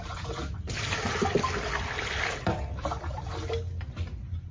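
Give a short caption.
Water poured from a plastic dipper, splashing and trickling onto vegetables and hands as they are rinsed.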